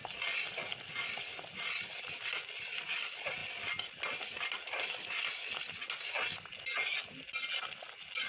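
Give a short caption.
Egg halwa mixture sizzling in a metal pot as a spoon stirs and scrapes through it, with frequent clicks of the spoon against the pot.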